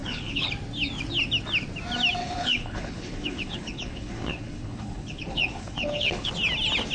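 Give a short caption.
A flock of baby chickens peeping, with many short high calls overlapping.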